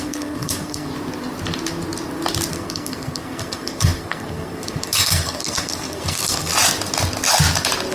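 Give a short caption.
Foil wrapper of a trading-card pack being torn open and crinkled, with light clicks of cards being handled.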